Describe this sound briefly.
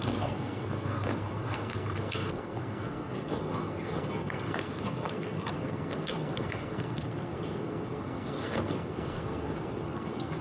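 A person biting and chewing food close to the microphone, with many small, scattered wet clicks of the mouth.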